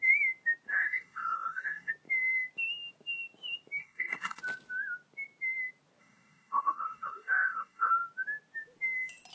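A whistled tune, one clear note at a time, wandering up and down in short phrases. A few sharp clicks come just before the midpoint, and the tune breaks off briefly before going on.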